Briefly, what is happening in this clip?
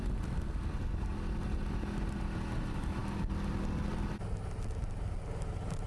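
Harley-Davidson V-twin motorcycle engine running at cruising speed, with wind and road noise.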